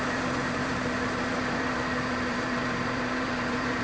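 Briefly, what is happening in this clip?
A 4x4's engine running at steady, unchanging revs.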